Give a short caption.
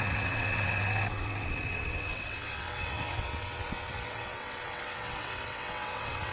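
Electric bench polishing motor spinning a felt polishing wheel with a steady low hum, while the steel pickaxe head is pressed against the wheel, giving a continuous rubbing hiss. The hiss changes tone abruptly a few times as the pressure or the spot on the head changes.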